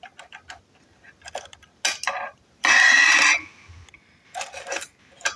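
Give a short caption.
A screwdriver working screws out of a small plastic toy train chassis: a run of light, irregular clicks and ticks, with a few louder, longer scrapes of tool and plastic parts.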